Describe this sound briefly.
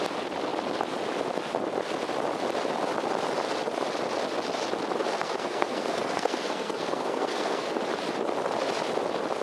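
Steady rush of wind over the microphone of a camcorder mounted on the roof of a moving car, an even noise with no distinct engine tone.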